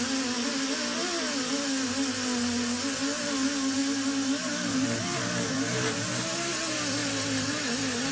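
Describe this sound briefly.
Ingersoll Rand air die grinder with a small 3M Roloc disc stripping paint and rust from sheet steel. It is a steady, loud whine that wavers in pitch as the disc works the metal, over a constant hiss.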